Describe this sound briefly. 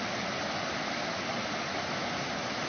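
Spring-fed stream running down a hillside over small cascades: a steady, even rush of water.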